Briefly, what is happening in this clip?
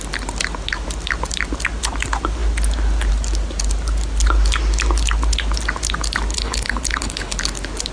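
Close-up ASMR mouth sounds.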